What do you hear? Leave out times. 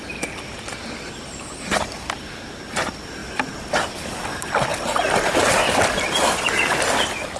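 Large dog swimming in a pond, its paddling splashing the water in spells.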